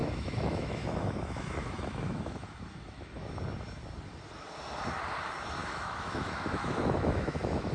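Airliner jet engines running on the runway: a steady rumble that dips for a couple of seconds midway, then a higher whine, and louder rumble again near the end as a landing Airbus narrowbody comes by.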